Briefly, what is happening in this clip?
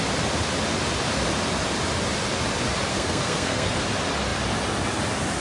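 Aira Force waterfall: a steady rush of falling water.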